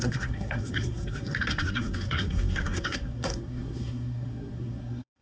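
Paintbrush being swished and dipped in a small glass cup of water, with many small clicks of the brush against the glass and light drips. It cuts off suddenly near the end.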